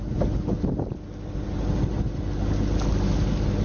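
Wind noise on the microphone over sea noise and a steady low hum aboard a fishing boat, dipping about a second in and then slowly building.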